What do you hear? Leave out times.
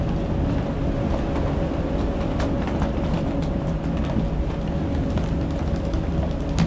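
Boat engine running steadily under a wash of water and wind noise, with occasional sharp knocks.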